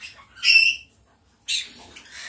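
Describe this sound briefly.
Green-cheeked conures giving short, harsh squawks: about four separate calls.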